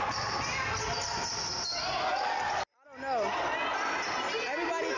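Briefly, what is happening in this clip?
Basketball being dribbled and bounced on a hardwood gym court, under the steady noise of players' and spectators' voices shouting in the hall.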